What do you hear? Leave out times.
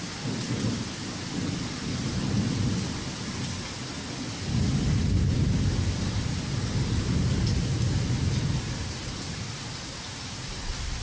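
Heavy rain falling steadily, with thunder rumbling over it.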